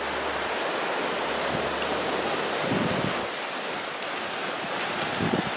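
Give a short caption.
Sea waves washing onto a beach in a steady rush, with wind buffeting the microphone in a few low bumps.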